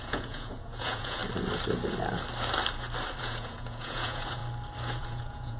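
Crinkly rustling of ribbon and artificial flowers and foliage as hands fluff and arrange them in a grapevine wreath, with a steady low hum underneath.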